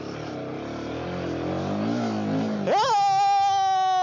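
Royal Enfield Himalayan 450's single-cylinder engine running under the rider on a climb over slippery clay. About three seconds in, the revs shoot up sharply and hold high, sagging slowly. Near the end the sound starts to cut in and out rapidly.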